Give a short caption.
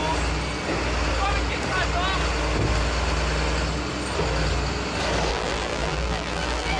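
Heavy diesel lorry engine idling steadily, with several loud bursts of hiss over it. Voices can be heard in the background.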